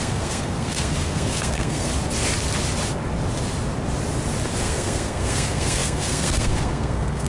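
Satin pointe-shoe ribbons rustling and scratching as they are wrapped and tied around the ankle: a few soft, scattered scratchy clicks over a low steady hum.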